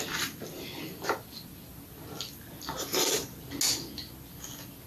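A person chewing a mouthful of cereal in milk, with soft scattered mouth sounds and small clicks. About three seconds in comes a short louder noise, then a sharp click of the metal spoon against the glass bowl.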